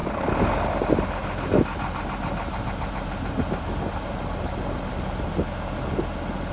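Case IH Quadtrac 500 tractor's six-cylinder diesel engine coming in suddenly at the start and then running steadily at idle, with a few short sharp knocks over it.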